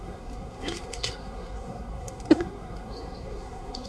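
Eurasian red squirrel clucking: a faint run of short, high, falling chirps, about four a second, starting past the halfway mark. A single sharp knock sounds a little before the chirps begin.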